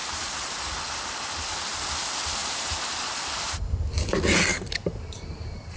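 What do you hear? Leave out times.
Food sizzling as it fries.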